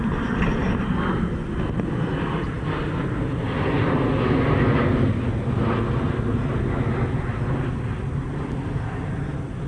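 A steady, low engine drone that swells about halfway through and fades near the end.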